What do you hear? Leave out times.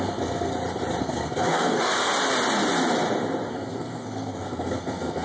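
Chevrolet V8 on open headers idling with the lumpy beat of a Comp Cams Big Mutha Thumpr camshaft.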